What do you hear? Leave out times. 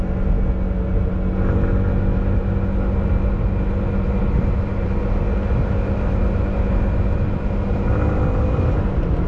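Yamaha MT15's 155 cc single-cylinder engine running under way.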